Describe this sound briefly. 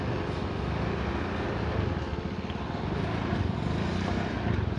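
Small two-stroke brush cutter engine running steadily at working speed, its pitch wavering a little.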